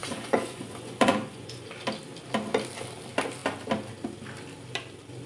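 A wooden spatula scraping and knocking in a non-stick frying pan, about nine short strokes, as battered stuffed bitter gourds are lifted out, over a faint sizzle of hot oil and a steady low hum.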